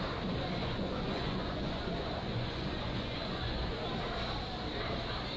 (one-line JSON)
{"title": "保安市場, 台南市 - in the market", "date": "2017-02-18 11:10:00", "description": "in the market", "latitude": "22.99", "longitude": "120.19", "altitude": "9", "timezone": "Asia/Taipei"}